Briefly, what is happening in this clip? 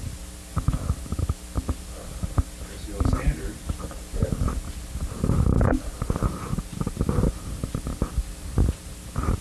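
Irregular low thumps and rustles in the room, scattered through the stretch.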